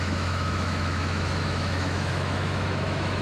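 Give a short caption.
Cat D6H Series II bulldozer's six-cylinder diesel engine working under load.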